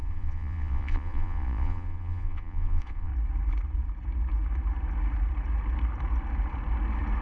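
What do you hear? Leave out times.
Steady wind and road rumble from travelling along a road.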